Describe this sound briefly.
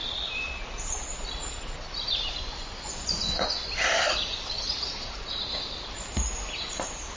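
Ceramic knife peeling kiwi skin and cutting the fruit on a wooden cutting board, with a few light knocks as knife and peeled pieces touch the board.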